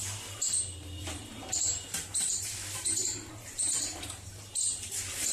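Close-miked chewing of food, a crisp smacking crunch repeating a little more than once a second.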